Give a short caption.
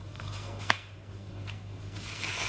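Handling noise from a plastic project box being moved about.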